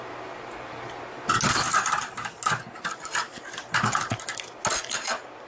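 Kitten claws scrabbling, scratching and clicking against the camera and the wire pen right at the microphone, in irregular bursts that start about one and a half seconds in, over a faint steady hum.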